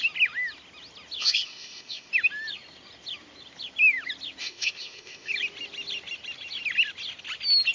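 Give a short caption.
Small songbirds chirping: a steady run of short, sharp chirps.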